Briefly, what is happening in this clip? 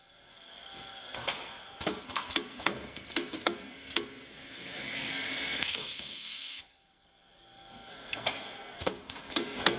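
CRT-50 rotary-type rubber parts trimming machine cycling.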